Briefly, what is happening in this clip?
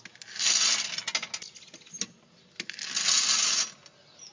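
Scoopfuls of wood pellets poured from a plastic scoop into the Ooni Fyra 12's metal pellet hopper.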